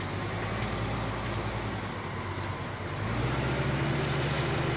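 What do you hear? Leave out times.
Crawler bulldozer's diesel engine running loud, heard close from the operator's seat.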